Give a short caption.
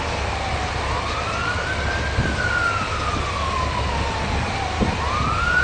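A siren wailing.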